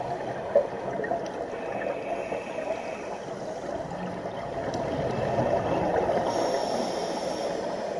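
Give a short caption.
Underwater sound heard through a compact camera's housing on a scuba dive: a steady muffled rushing.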